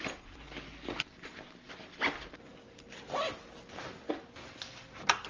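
Backpack being packed and handled: a string of short zipper pulls and fabric rustles, roughly one a second.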